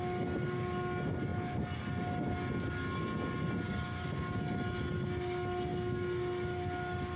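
Ship's deck machinery running steadily: a steady whine of several tones over a rough low rumble.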